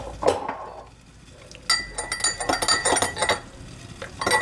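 Metal teaspoon stirring honey into tea in a glass mug, clinking quickly and repeatedly against the glass so that it rings. Two sharp clinks come near the start, then a short pause, then two spells of rapid clinking.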